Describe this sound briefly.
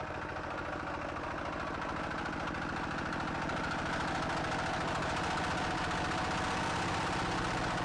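Kubota RD85DI-1S single-cylinder diesel on a hand tractor, running rough and harsh, growing louder over the span. The rough sound comes from a worn flywheel bearing.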